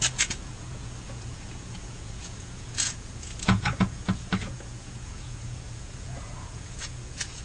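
Scattered light clicks and taps of hands handling the dry sump oil tank under a car, with a short run of knocks about three and a half seconds in as the tank is gripped. A steady low hum sits underneath.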